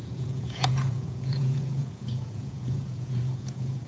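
A steady low hum picked up by an open microphone, with a few faint clicks, one about a second in and another near the end.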